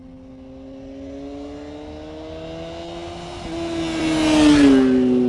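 Motorcycle approaching along the road and riding past: its engine note grows steadily louder, peaks about four and a half seconds in, and drops in pitch as it goes by.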